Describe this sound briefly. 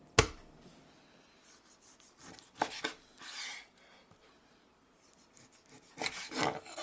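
Chef's knife slicing raw pork tenderloin on a wooden chopping board.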